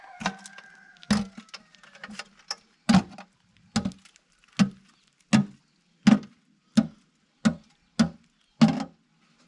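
A metal pail knocked repeatedly against rock to shake out the last of its contents: about a dozen sharp clanks, roughly one every two-thirds of a second, that stop a second before the end.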